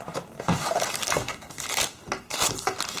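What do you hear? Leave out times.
Thin clear plastic bag around a new smartphone crinkling and crackling irregularly as it is handled and unwrapped.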